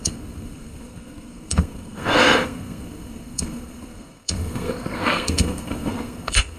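A handful of faint computer mouse clicks, spaced a second or two apart, the loudest near the end, over near silence.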